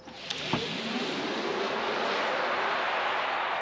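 Hyundai Ioniq 5 electric car accelerating away, a steady rush of tyre and wind noise that builds over the first second. A faint whine runs under the rush, and a short knock comes near the start.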